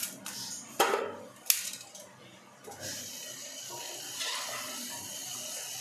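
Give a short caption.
Kitchen knife cutting broccoli florets over a steel plate: scattered knocks and clinks of the blade against steel.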